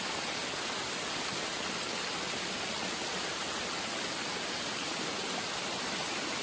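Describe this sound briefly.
Steady, even rush of a waterfall.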